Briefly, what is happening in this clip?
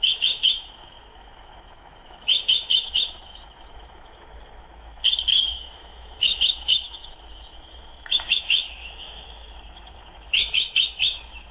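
Female common chaffinch calling.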